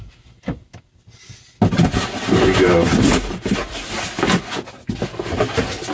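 Cardboard shipping box torn open by hand, starting about two seconds in: flaps and packing tape ripping, then packaging rustling and crinkling as the contents are lifted out. The loudest rip comes about three seconds in.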